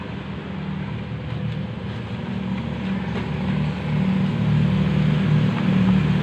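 A motor vehicle engine running steadily with a low hum, growing louder about two thirds of the way through.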